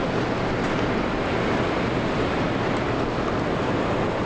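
Steady rushing noise of wind and fast-moving river water.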